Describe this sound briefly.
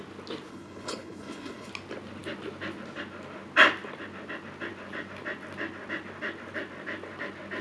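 Husky bitch panting in rhythm while in labor between puppies.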